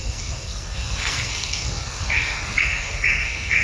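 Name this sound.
bird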